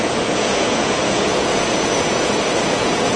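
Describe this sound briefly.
SEPTA Silverliner IV electric railcar standing at the platform, its onboard equipment running with a steady loud rushing hum and a faint high whine.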